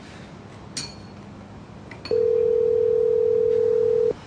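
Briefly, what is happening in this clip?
Telephone ringback tone, the call ringing at the other end.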